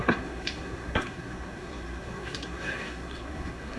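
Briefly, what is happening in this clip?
Chewing a bite of chive pancake, with a few scattered sharp clicks of wooden chopsticks against the food and dishes.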